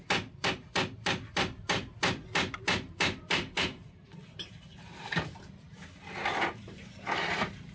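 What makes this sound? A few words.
knocking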